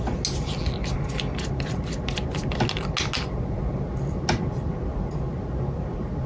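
A few small sharp clicks and taps of small hard objects being handled, with a close pair of louder clicks near the middle, over a low steady hum.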